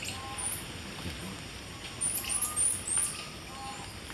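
Squirrel monkeys chirping: many short, very high-pitched calls, some rising and some falling, with a quick run of them about halfway through and a few fainter, lower whistled notes in between.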